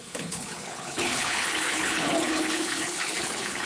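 A toilet flushed by its side lever: a couple of clicks as the lever is worked, then about a second in a loud, steady rush of water through the bowl.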